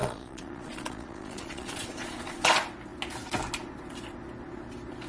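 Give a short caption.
Plastic food wrapping and a cardboard box being handled and peeled open: rustling, with several sharp crinkles and crackles spread through.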